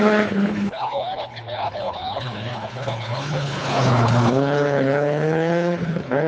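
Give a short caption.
Peugeot 106 N2 rally car engine revved hard through the gears in several separate passes, the pitch climbing in each gear and dropping at every shift or lift off the throttle, the sound cutting sharply from one pass to the next.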